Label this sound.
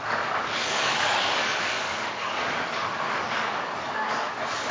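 garage door opener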